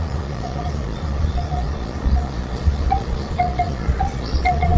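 Wind buffeting the microphone as a low rumble, with a stronger gust near the end, while a string of short, clear pitched notes repeats at mid pitch every half second to a second.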